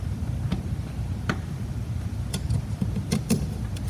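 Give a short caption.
Light, scattered clicks and taps of carbon-fibre drone frame plates and small screws being handled, about seven in all.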